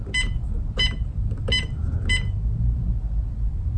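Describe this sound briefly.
Humminbird Helix 7 G3N fish finder's key-press beeps as its Down Imaging colour palettes are stepped through.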